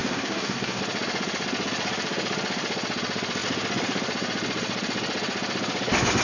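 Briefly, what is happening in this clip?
Small engine of an outrigger fishing boat running steadily.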